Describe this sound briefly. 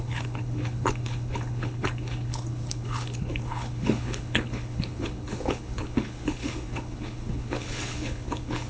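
Close-miked chewing of thick protein cookies: soft crunches and wet mouth clicks come in irregular clusters, with a low steady hum running underneath.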